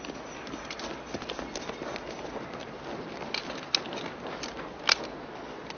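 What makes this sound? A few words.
pistol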